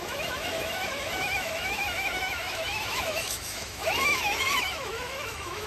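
Axial Bomber RC rock crawler's electric motor and gearbox whining as it is driven up rocks, the pitch wavering up and down with the throttle and the load, rising and louder for about a second near four seconds in.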